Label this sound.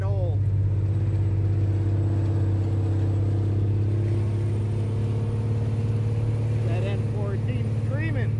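truck engine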